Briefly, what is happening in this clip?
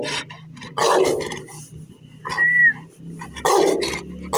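Large chained dog barking in short deep barks.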